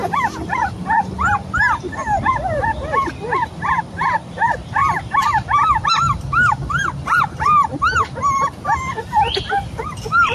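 Young pit bull puppies crying: a steady run of short, high, rising-and-falling whimpers and squeals, several a second, with more than one pup calling at different pitches.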